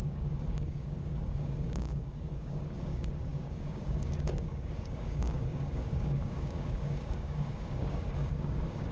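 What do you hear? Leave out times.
Wind rushing over the microphone of a camera on a road bike moving at race speed: a steady, loud low rumble.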